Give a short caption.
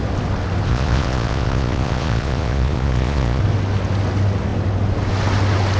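Boat engine running under a steady wash of water and wind noise.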